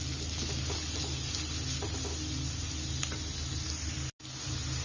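Grated vegetables sizzling in a frying pan as a wooden spoon stirs them, over a steady low hum. The sound cuts out for a moment about four seconds in.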